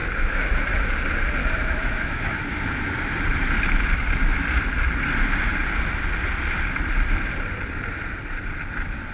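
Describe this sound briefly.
Steady rushing and rumble of skis gliding over a groomed snow run, mixed with wind across the camera's microphone.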